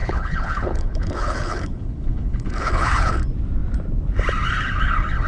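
Fishing reel being cranked in several short bursts of raspy winding, each about a second long, as a hooked red drum is reeled in.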